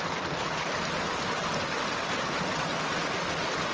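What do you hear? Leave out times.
Steady rush of a mountain stream flowing over rocks, with two brief dropouts where the sound cuts off for an instant.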